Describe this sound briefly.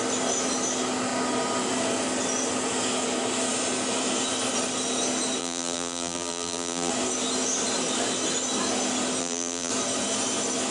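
Ultrasonic dental scaler with water spray working on a dog's teeth to remove tartar: a steady hiss with a low hum underneath and short high-pitched whines on and off as the tip works along the teeth.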